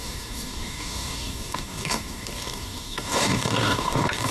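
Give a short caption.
Handling noises in a small fishing boat.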